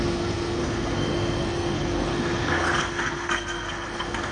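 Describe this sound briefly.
Bottling-line machinery running: a steady mechanical drone with a constant hum from the motors and conveyors.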